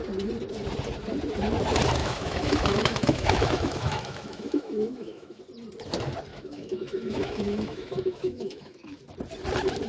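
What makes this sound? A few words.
pigeon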